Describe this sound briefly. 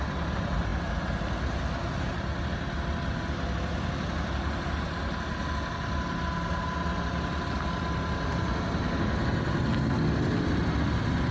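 Mitsubishi Minicab kei truck's small three-cylinder engine idling steadily, with a thin steady whine above the idle.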